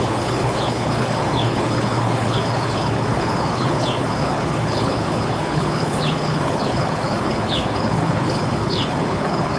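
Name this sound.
cricket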